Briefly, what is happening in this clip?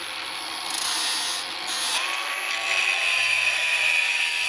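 Angle grinder running and grinding into a rusty steel bar, a steady high motor whine with the rasp of the disc on metal.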